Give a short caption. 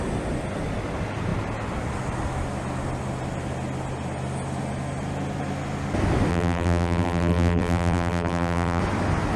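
Mercedes-Benz Sprinter van driving: a steady low engine hum under tyre and road noise.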